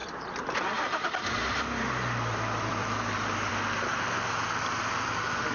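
Vehicle engine running while driving on a dirt road, with tyre and wind noise; a steady low engine hum comes in about one and a half seconds in and holds.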